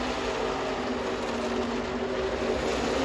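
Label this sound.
race trucks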